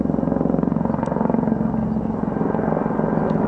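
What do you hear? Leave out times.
Military helicopter flying overhead, its rotor beating in a steady, rapid chop.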